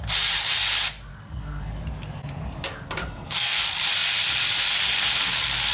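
Power ratchet with a 3-inch extension and 13 mm deep socket spinning a bolt in two runs: a short burst just after the start, then a longer steady run from about three seconds in.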